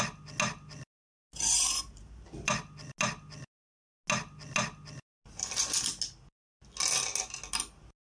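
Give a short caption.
Kitchen sounds cut into separate short bursts with silence between them: sharp knife chops on a wooden cutting board and several clicks, alternating with about half a dozen short swishes.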